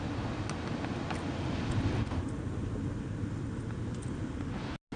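Steady low outdoor rumble of ocean surf and wind at the microphone, with a few faint clicks. The sound drops out for a moment about five seconds in.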